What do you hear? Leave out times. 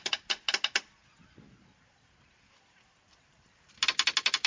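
Hammer striking the wooden poles of a pole frame in quick taps, in two bursts.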